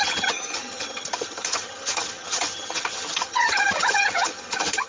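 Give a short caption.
Soft, oily dough being kneaded by gloved hands in a plastic bowl: a steady run of quick wet clicks, smacks and squelches, with a short squeak now and then.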